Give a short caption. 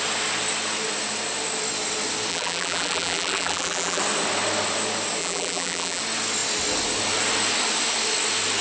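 Radio-controlled model helicopter in flight.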